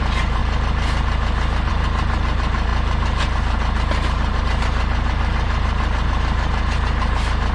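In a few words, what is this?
machine engine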